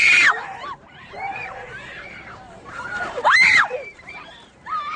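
A person screaming: a loud, high shriek at the start and another about three and a half seconds in, with quieter cries between.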